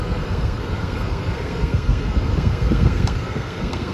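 Dodge Dart GT four-cylinder engine idling just after start-up, heard as a low, steady rumble from inside the cabin, with a faint click or two.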